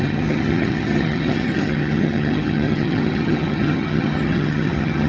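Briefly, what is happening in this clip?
Freight train of refrigerated boxcars rolling past close by, its steel wheels rumbling and clacking on the rails.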